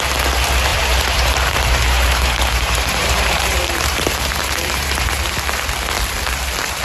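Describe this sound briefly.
Rain falling on the leaves of a snowball bush (Viburnum opulus 'Roseum'), a steady hiss dotted with many separate drop taps.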